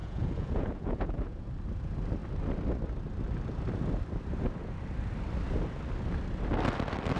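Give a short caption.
Heavy wind buffeting the microphone of a camera on a moving motorcycle, over the motorcycle's engine running.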